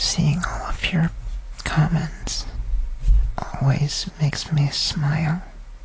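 Soft whispered talking close to the microphone, with a few sharp mouth clicks among the words.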